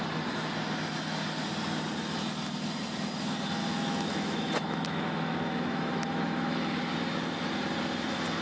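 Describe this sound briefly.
Steady engine and tyre noise of a moving van heard from inside its cabin, with a low hum under it.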